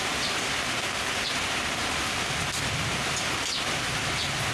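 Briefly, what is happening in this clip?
Rain from a thunderstorm falling steadily, with scattered sharp ticks of drops.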